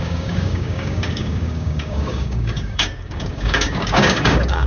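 Clicking and rattling over a low steady rumble, with louder bursts of clatter about three seconds in and again near four seconds in.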